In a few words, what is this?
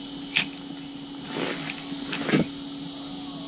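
fishing reel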